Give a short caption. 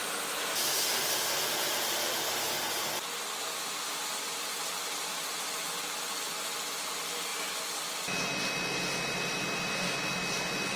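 Foam extrusion line running: a steady mechanical hum with a few faint whining tones.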